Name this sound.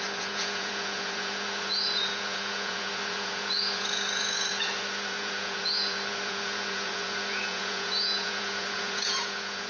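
treepie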